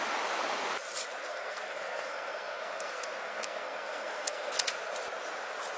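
A few short, sharp clicks or snips scattered over a steady background hiss, with two close together about four and a half seconds in; the background changes abruptly about half a second in.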